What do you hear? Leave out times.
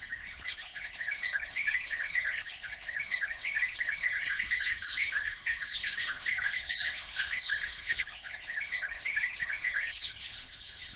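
Oriental white-eyes and sparrows calling together: a dense run of short, high chirps over a rapid twittering chatter that comes and goes in stretches, with a few short lulls.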